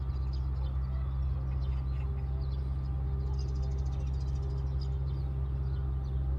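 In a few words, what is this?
animal calls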